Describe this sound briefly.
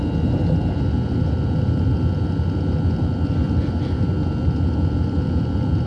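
Steady rumble of a passenger train in motion, heard from inside the carriage, with a thin steady whine above it.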